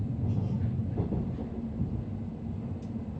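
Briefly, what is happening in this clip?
Berlin S-Bahn class 483/484 electric multiple unit running between stations, heard from inside the passenger car: a steady rumble of the wheels and running gear with a humming tone.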